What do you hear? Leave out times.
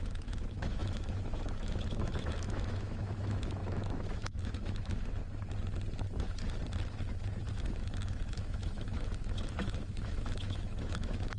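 Heavy wind buffeting on the microphone over steady noise from a mountain bike running fast down a rough trail, with a few sharp knocks scattered through.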